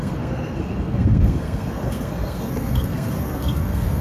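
Wind buffeting the microphone: a steady low rumble with a stronger gust about a second in.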